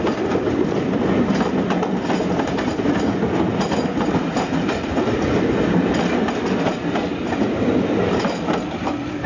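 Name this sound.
train wheels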